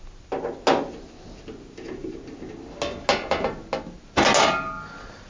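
A screwdriver working on the screws of an oven's stainless-steel top panel: scattered light metallic clicks and scrapes, then a louder metal clatter about four and a half seconds in that rings briefly.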